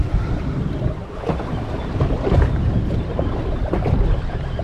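Wind buffeting the microphone over the splash and lap of sea water against a small boat's hull, in irregular gusts and slaps.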